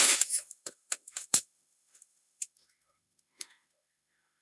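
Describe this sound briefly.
Dry twigs being handled and pushed into a wood-fired clay chulha.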